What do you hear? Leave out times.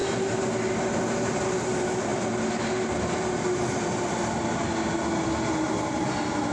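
Osaka Subway 22 series train pulling into an underground station platform and slowing: steady running noise of wheels on rail, with a tone that slides slowly lower as it comes in.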